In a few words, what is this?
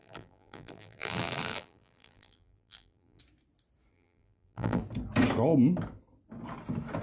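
power tool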